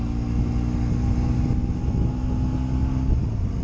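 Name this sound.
motorcycle engine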